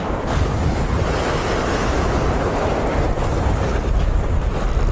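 Surf waves washing and breaking in shallow water, with wind buffeting the microphone in a steady low rumble.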